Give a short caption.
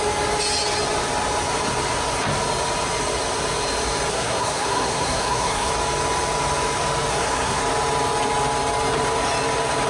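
Willis 500VS vertical milling machine running under power: a steady motor and gear whine holding several pitches.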